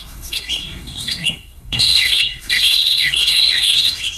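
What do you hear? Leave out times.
Prenjak (small Indonesian tailorbirds and prinias) calling noisily in loud, rapid bursts of sharp chirps, with short pauses between the bursts. This is a bird-lure recording meant to draw in prenjak.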